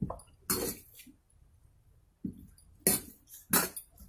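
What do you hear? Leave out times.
Eating by hand from a steel plate: irregular clicks and clinks of fingers and a bangle against the metal as rice is mixed and eaten, with mouth sounds of eating.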